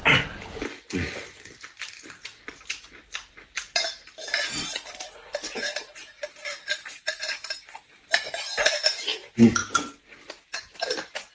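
A metal spoon clicking and clinking against a glass mug as powder is scooped in and stirred into a drink. Close-up chewing and slurping of food runs alongside.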